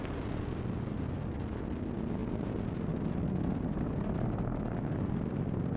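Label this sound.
rocket engine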